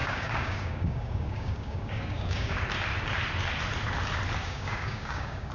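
Light audience applause after a scored point, slowly fading, with a single dull thump about half a second in.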